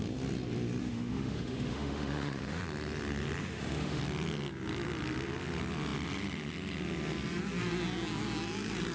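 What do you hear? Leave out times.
Motocross dirt bike engines revving hard on a dirt race track, the pitch rising and falling as the riders work the throttle.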